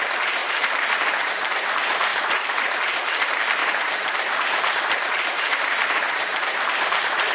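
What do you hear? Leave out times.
Audience applauding steadily and without a break: many hands clapping together.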